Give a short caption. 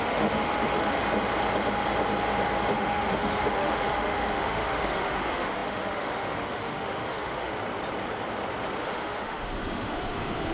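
Diesel engine of a heavy-haul semi tractor running.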